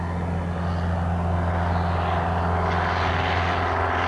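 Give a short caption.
Piper J3 Cub's Continental A-65 four-cylinder engine and propeller running at climb power.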